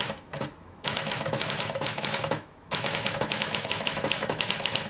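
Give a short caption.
Everest K2 manual portable typewriter (Jolson-branded) being typed on fast: a rapid, continuous stream of key and typebar clacks, broken by a few short pauses.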